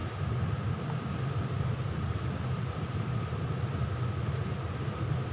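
Steady rushing of a fast-flowing, muddy forest river, a constant low rumble with a faint high tone over it.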